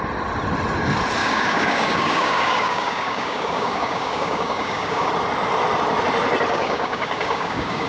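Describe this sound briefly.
Express passenger train hauled by an electric locomotive passing at speed close by.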